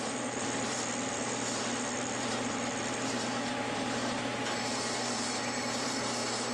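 Clausing metal lathe running with its spindle turning, a steady motor-and-drive hum with the hiss of the tool cutting the tip of a mild steel cone. The high hiss changes about four and a half seconds in.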